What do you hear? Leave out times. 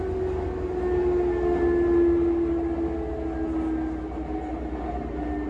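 Sotetsu 9000 series electric commuter train running, heard from inside a passenger car.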